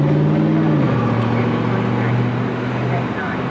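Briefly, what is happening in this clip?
Heavy fire-apparatus truck engine pulling away under load.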